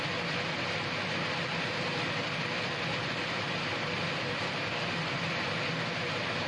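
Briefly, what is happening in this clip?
Steady rain falling on brick paving and garden plants, an even hiss that neither swells nor fades.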